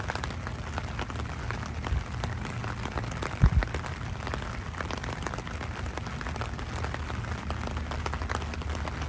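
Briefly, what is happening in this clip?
Steady rain falling on a wet, puddled street, a dense patter of many small drops.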